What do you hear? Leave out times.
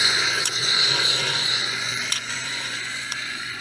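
Underwater sound from a camera riding on a jigged bucktail rig.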